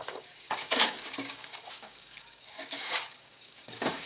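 Handling noise as a plastic model kit is unpacked: a cardboard box, a plastic bag of sprues and a paper instruction booklet rustle and knock in several short bursts.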